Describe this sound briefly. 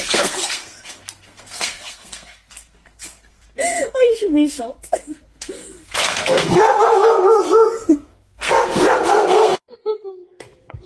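A dog whining and barking in several separate bursts, with pitched calls that slide downward and waver.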